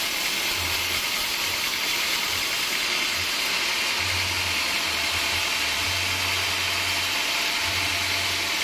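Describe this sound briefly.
Band sawmill running steadily, its band saw blade cutting through a large log.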